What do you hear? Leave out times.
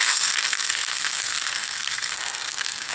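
Food sizzling and crackling in a hot pan.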